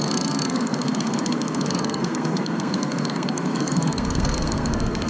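Spinning reel being cranked against a fish on the line, its gears whirring with a fast, even ticking over a steady rush of background noise. About four seconds in, a low buffeting rumble of wind on the microphone joins.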